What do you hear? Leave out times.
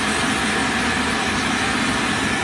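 A 30 kg commercial drum coffee roaster in its cooling stage makes a steady machine noise: the cooling fan runs while the stirring arms in the cooling tray churn the freshly roasted beans.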